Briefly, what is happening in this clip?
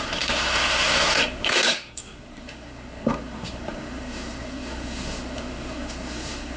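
Scattered clicks and knocks of tools being set down and picked up on a workbench over a steady low hum.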